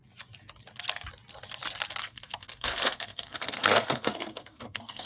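A dense run of quick small clicks and rustles, from about half a second in: a foil trading-card pack being opened and its cards thumbed through by hand.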